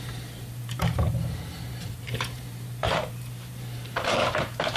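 Light clicks and clatter of model railroad tank cars being handled and set down on a table: a few single clicks, then a quicker cluster near the end, over a steady low hum.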